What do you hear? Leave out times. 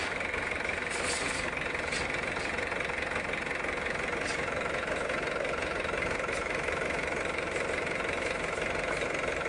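Mitsubishi Canter truck's diesel engine idling steadily, with a few short faint ticks over the top.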